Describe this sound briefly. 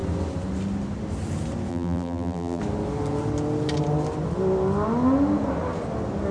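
Airbus A330-300's jet engines running, heard across the airfield.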